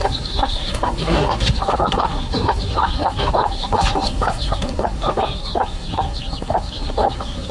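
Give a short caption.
Chickens clucking and chicks peeping in a steady chatter of short calls.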